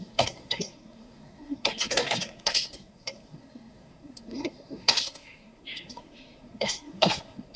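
Typing on a computer keyboard: irregular keystrokes in short runs as AutoCAD commands are entered.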